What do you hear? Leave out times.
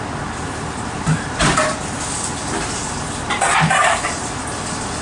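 Kitchen handling sounds.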